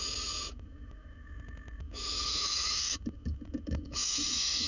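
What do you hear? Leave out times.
Barn owl hissing screech calls.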